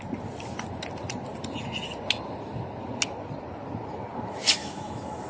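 Steady wind noise on the microphone by open water, with a few sharp clicks and a short hiss about four and a half seconds in from a fishing rod and reel being handled.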